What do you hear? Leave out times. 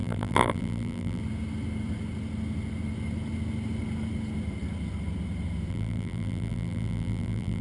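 A float plane's engine and propeller droning steadily, heard inside the cabin during a low approach and landing on water.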